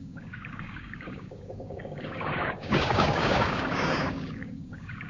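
Water splashing and churning in several surges, the biggest about two and a half seconds in, as a swimmer breaks the surface through foam.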